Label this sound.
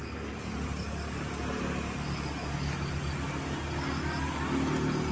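vehicle engine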